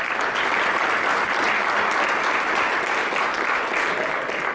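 Applause from a room of legislators, many people clapping together. It starts all at once and eases off slightly near the end.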